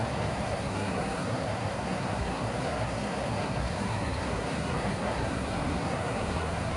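Creek water flowing: a steady, even rush with a low rumble beneath.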